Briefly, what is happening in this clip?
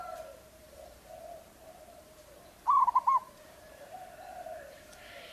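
Zebra dove (perkutut) cooing.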